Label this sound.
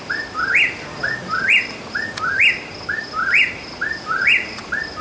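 whip-poor-will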